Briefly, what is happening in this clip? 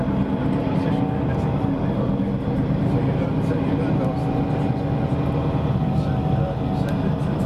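City street sound: a vehicle engine humming steadily, with people's voices mixed in.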